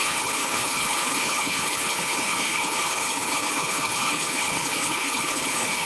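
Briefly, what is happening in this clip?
Band sawmill running steadily with a high whine of several tones.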